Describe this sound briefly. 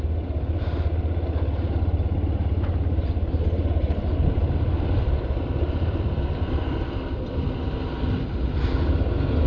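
Motorcycle engine running steadily at low speed over a rough dirt track, with a constant low rumble.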